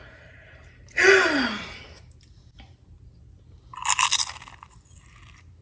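A woman biting into a soft cinnamon roll and chewing. Her short vocal sound falls in pitch about a second in, and a brief noisy mouth sound comes with the bite about three and a half seconds in.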